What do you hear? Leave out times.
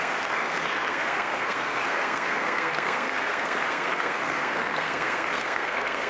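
Concert audience applauding.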